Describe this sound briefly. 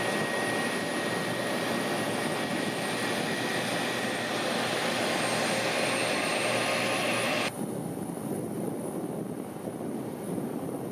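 Jet engines of taxiing airliners running at low power: a steady rush with a thin high whine.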